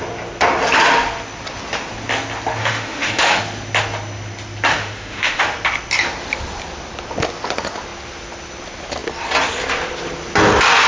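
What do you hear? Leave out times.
Sheet-metal Colorbond fascia being handled and worked with a hand tool: irregular clicks, knocks, scrapes and rattles of thin painted steel.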